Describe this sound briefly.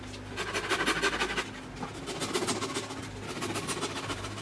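Workshop handling noises.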